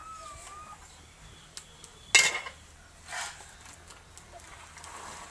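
Chopped cauliflower greens being tipped off a bamboo winnowing tray into a plastic bowl: a sharp clatter about two seconds in, then a shorter rustle a second later and a soft one near the end.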